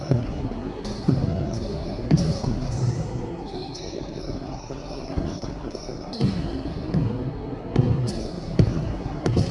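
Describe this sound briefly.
Basketball bouncing on a hardwood gym floor during a game.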